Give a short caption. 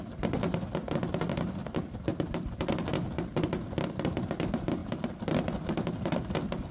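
Fireworks display.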